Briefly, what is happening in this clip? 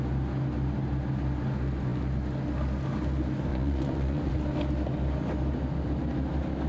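Diesel engines of tracked amphibious excavators running steadily under working load, a constant low drone. Occasional short clicks and knocks from the digging gear.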